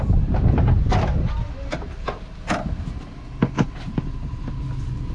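A string of sharp clicks and knocks of tools and plastic engine-bay trim being handled as the cowl cover and its screws are worked loose, over a steady low rumble.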